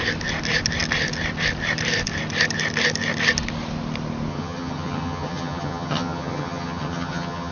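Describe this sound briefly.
Leatherman Signal multitool, closed, its O1 tool-steel blade spine scraping a wooden stick in repeated quick strokes and raising fine shavings.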